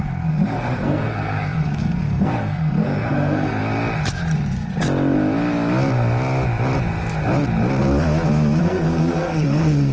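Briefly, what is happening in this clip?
Off-road motorcycle (dirt bike) engine revving up and down again and again as the rider works the throttle and gears, with scattered knocks and clatter from the bike bouncing over rough ground.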